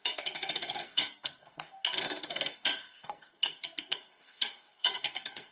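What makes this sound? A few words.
ratchet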